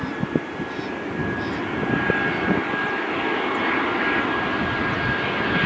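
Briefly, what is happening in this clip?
Airbus A320 jet airliner on landing approach.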